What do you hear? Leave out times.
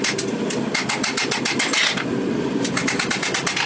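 Rapid, evenly spaced hammer blows on red-hot forge-welded ball-bearing steel against an anvil, drawing out a knife blade.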